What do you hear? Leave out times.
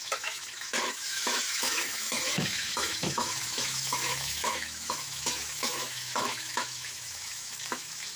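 Garlic and onion sautéing in hot oil in a pan, sizzling steadily.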